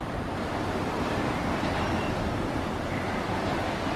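Steady city street traffic noise: a low rumble of motorbikes, tuk-tuks and cars moving slowly along the road.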